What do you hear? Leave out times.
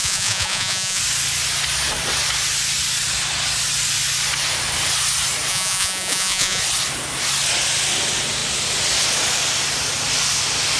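Pressure washer wand spraying water against a brick wall: a steady hiss of spray over the hum of the pressure washer's engine.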